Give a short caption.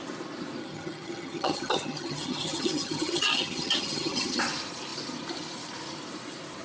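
Ampalaya, egg and tomato stir-frying in a wok: a steady sizzle under sharp clicks and scrapes of the spatula against the pan.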